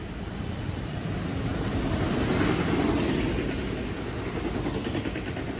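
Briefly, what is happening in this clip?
Freight train's autorack cars rolling past on the rails, the wheels clicking and running over the track, swelling a few times.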